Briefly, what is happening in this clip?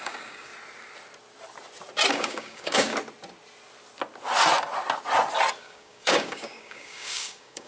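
Plastic action figures and a toy truck being handled and moved on a plastic play mat: irregular clicks, taps and short scrapes, with a few sharper knocks.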